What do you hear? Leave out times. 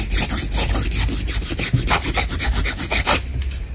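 A flat sanding file is rubbed back and forth over the edge of a small plastic model kit part.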